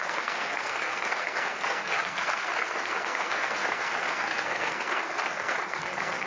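Audience applauding steadily at the end of a stage performance, easing off a little near the end.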